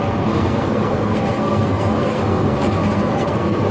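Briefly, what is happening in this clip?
Fine-tip felt pen drawing on paper: faint, short scratching strokes over a steady background hum.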